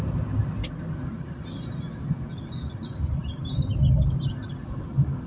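Low rumble of an Opel Meriva driving, heard from inside the cabin. A bird chirps in a short run of quick notes from about two to four and a half seconds in, with a single faint click about half a second in.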